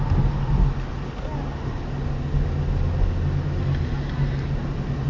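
Steady low hum of a car's engine and tyres heard from inside the cabin while driving, with a deeper drone coming in for about two seconds midway.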